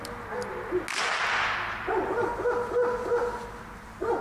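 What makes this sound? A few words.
gunshot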